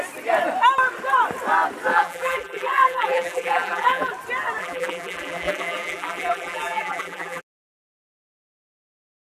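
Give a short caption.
Many children's voices shouting and yelling over one another, with splashing water.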